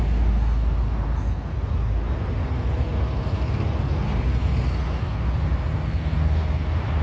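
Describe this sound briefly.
Road traffic passing with a steady low rumble.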